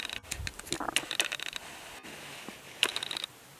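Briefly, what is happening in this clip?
Handling noise close to the microphone: scratching and scraping with many sharp clicks, coming in irregular spurts.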